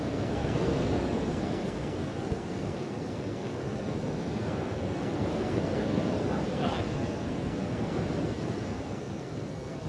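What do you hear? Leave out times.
Steady rush of wind and surf on a beach, with wind buffeting the microphone.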